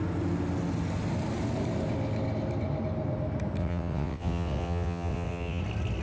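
Engine and exhaust of a white second-generation Chevrolet Camaro driving slowly past. About four seconds in there is a sudden cut to the engine of a 1950s Ford F-100 pickup with dual exhausts running as it drives by, lower and deeper.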